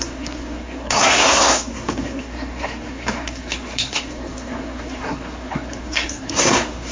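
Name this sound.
eating noodles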